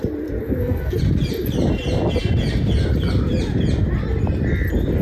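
Birds on a rooftop: a small bird gives a quick run of short, high, falling chirps, about four or five a second, starting about a second in and lasting about two seconds. Pigeons coo softly underneath, over a steady low rumble.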